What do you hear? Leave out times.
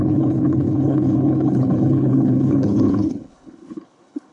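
Benchtop drill press motor running with a steady pitched hum while drilling holes in a copper busbar bar. It is switched off and on several times.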